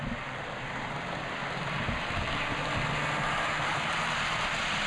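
Model diesel locomotive (Atlas Dash 8-40CW) running along the track, its motor and wheels whirring and rumbling. The sound grows gradually louder as the engine, set to slow momentum, picks up speed and comes past.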